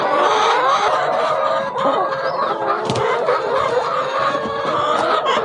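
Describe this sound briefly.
A flock of brown laying hens clucking, many overlapping calls at once in a steady chatter.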